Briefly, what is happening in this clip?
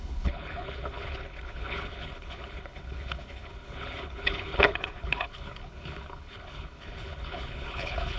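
Muffled underwater rushing and rumbling of water over a Water Wolf lure camera's housing as it is drawn through the water on a fishing line, with a steady hum that swells and fades and a few sharp knocks.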